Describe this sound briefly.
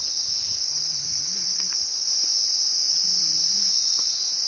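A steady, high-pitched chorus of insects in summer vegetation.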